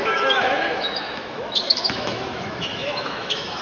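A basketball bouncing on a hardwood gym floor, a few sharp bounces with the strongest about two seconds in, under indistinct voices of players and spectators in a large echoing gym.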